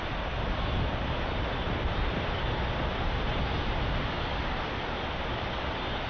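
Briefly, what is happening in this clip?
Wind blowing across the microphone: a low rumble that rises and falls, with a hiss over it.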